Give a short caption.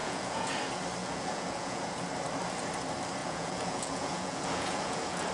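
A steady background noise at a tabletop grill, with a few short clinks of metal chopsticks and tongs against dishes.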